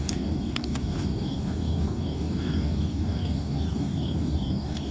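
Crickets chirping in an even rhythm, a little over two chirps a second, over a steady low rumble. A few faint clicks in the first second.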